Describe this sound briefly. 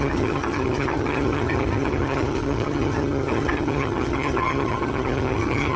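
Sany SY75C excavator's diesel engine running steadily while the boom, arm and bucket are worked hydraulically.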